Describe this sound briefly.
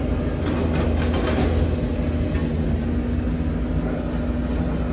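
Steady low engine rumble with scattered light metallic clicks from a wrench on the fuel fittings.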